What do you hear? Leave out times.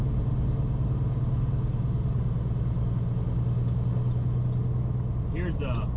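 Semi truck's diesel engine droning steadily, heard inside the cab on the highway with road noise, its note shifting a few times as the load changes.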